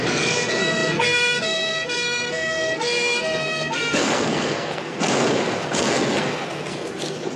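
Two-tone police car siren switching back and forth between a high and a low note, about one full cycle a second, and stopping about four seconds in. A few seconds of loud rushing noise follow, rising and falling in surges.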